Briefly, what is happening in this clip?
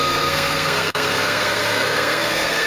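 A 1998 Honda VFR800's V4 engine, heard from on board while riding. Its revs rise and fall repeatedly through the bends, over steady wind noise.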